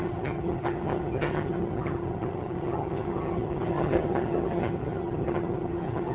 from LuzhuStation toGangshan Station, Trains traveling, Train crossing, Train broadcast message, Sony ECM-MS907, Sony Hi-MD MZ-RH1
路竹區 (Lujhu), 高雄市 (Kaohsiung City), 中華民國, 29 March 2012